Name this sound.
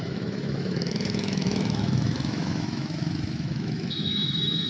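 vehicle engine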